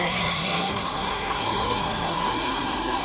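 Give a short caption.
Porsche 911 GT3 Cup race car's flat-six engine at racing speed, heard inside the cockpit.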